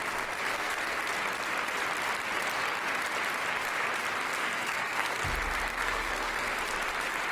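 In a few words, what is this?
applause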